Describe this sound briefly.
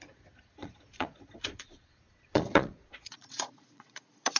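Metal clamps being loosened and taken off a wooden frame in a clamping jig: an irregular run of clicks, clinks and rattles of metal clamp parts, with a few heavier knocks as pieces are moved.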